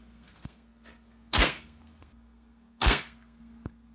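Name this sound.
air rifle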